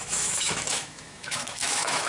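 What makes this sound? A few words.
cardboard box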